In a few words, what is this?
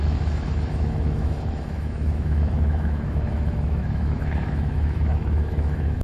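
golf club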